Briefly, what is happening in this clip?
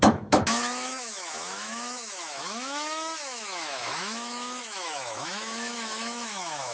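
Woodworking power tool and hand blows on timber.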